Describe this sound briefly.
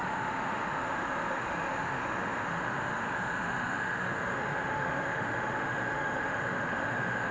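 Diesel-engine-driven rice huller running steadily while milling paddy.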